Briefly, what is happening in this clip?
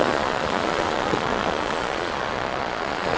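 Sea waves washing onto the shore.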